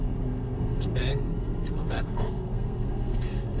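Steady low drone of a car in motion, engine and road noise heard from inside the cabin.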